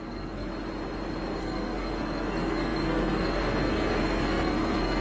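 V/Line N-class diesel-electric locomotive's engine powering up to pull out with its train, getting steadily louder over a steady engine hum.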